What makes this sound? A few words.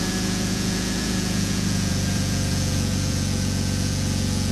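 car engine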